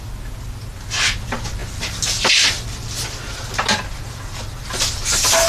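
Scattered handling noises: a few short rustles, the loudest about two seconds in, and a sharp click about three and a half seconds in.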